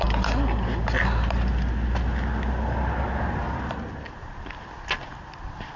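Clicks and knocks of an action camera being handled, over a low steady hum that fades away over the first four seconds; a single sharper knock comes about five seconds in.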